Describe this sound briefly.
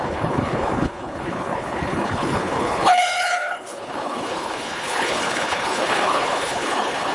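Freight train passing.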